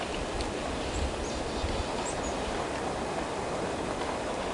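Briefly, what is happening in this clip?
Small songbirds calling: scattered short, high chirps.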